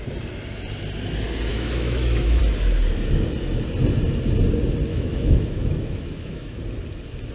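Rolling thunder: a long, deep rumble that builds from about half a second in and rolls on in waves, with rain falling.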